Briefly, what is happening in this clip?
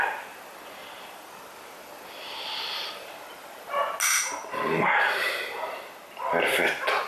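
Close-up handling of a trident maple bonsai being wired: quiet rustling and several sharp clicks of thin bonsai wire and a small tool on the branches.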